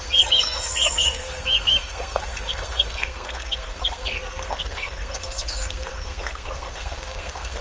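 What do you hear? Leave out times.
Small birds chirping in short, repeated calls over a steady rush of running water.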